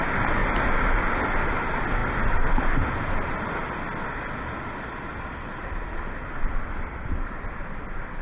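Rushing white water at a river weir, a steady noise with a low rumble and louder surges about two and a half and six and a half seconds in.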